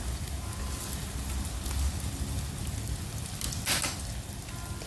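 Tofu slices frying in shallow oil in a nonstick pan, a steady soft sizzle. One short sharp clack a little before four seconds in.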